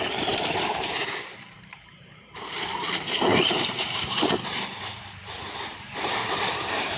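Radio-controlled monster truck driving over dirt and dry leaves: its tyres crunch and scrape through the leaves and grit in spells, with a near-silent break of about a second around one and a half seconds in.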